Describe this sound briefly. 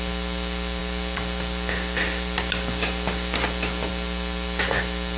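Steady electrical mains hum, with a few faint short clicks over it.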